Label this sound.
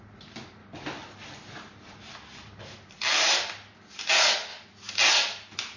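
masking tape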